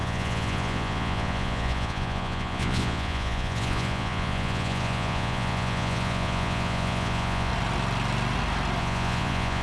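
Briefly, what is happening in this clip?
Briggs & Stratton Vanguard V-twin engine running through a box muffler, smooth and quiet.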